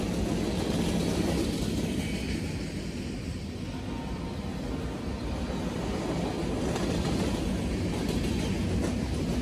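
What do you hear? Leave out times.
Freight train of covered hopper cars rolling past close by: a steady, loud rumble and rattle of steel wheels on the rails.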